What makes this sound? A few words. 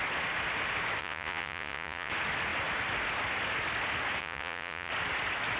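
audience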